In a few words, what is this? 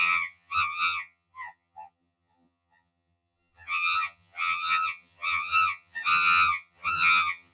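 monkey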